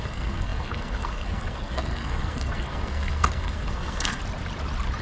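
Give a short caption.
Shallow river running over stones, a steady rush of water.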